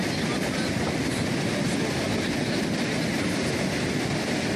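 A river in flood, fast muddy floodwater rushing past, a loud steady rumbling noise.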